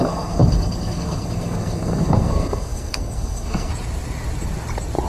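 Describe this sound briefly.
Gear-handling noises on a fishing kayak.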